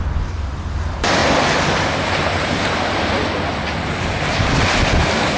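Wind buffeting the microphone over small waves washing onto a shingle beach. About a second in, the sound changes suddenly to a brighter, fuller hiss of surf and wind.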